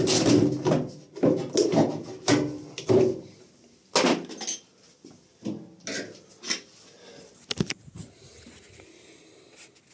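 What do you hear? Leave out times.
Knocks and clatter of parts being handled and pulled inside a washing machine cabinet during disassembly, in irregular bouts with quieter gaps between.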